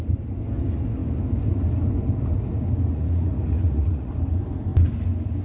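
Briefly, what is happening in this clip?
Steady low rumble of a road vehicle driving along a highway, engine and tyre noise heard from inside the cabin.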